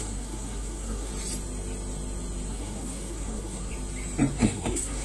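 A person eating pounded yam and egusi soup by hand, with a few soft chewing and mouth sounds about four seconds in, over a steady low hum and faint scattered clicks.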